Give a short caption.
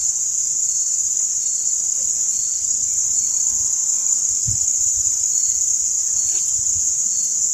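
Evening chorus of crickets: a steady, high-pitched continuous trill.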